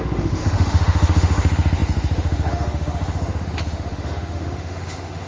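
A motorcycle engine passing close by on the road, its pulsing rumble loudest about a second or two in and then fading away.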